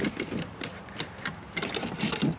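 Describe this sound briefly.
Hook-and-eye latch unhooked and a small wooden crawlspace access door pulled open.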